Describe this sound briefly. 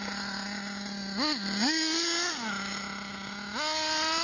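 Hobao Hyper 7 TQ2's .21 nitro engine running with a steady high buzz, broken by about five short throttle bursts where the pitch jumps up and drops back.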